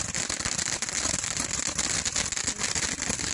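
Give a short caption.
Handheld bundles of firework tubes firing together, a dense, continuous rattle of rapid pops and crackles with no break.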